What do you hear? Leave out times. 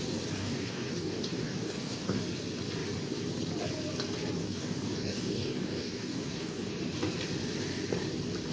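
Chicken pieces and spice masala sizzling in oil in a pan while a spatula stirs and scrapes them around.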